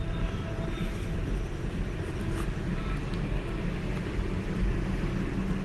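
Steady low rumble of background noise.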